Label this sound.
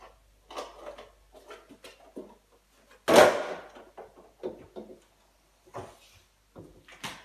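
juice carton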